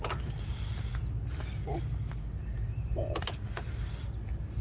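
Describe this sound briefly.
Tractor engine idling steadily with a low rumble, with scattered light knocks and taps over it.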